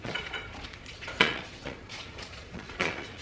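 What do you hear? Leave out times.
Plastic wrapping on a clothes-rack pole rustling and being cut with scissors, with scattered clicks and a few sharp knocks of parts being handled.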